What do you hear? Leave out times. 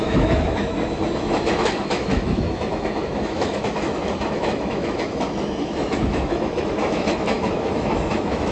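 R160B Siemens subway car running.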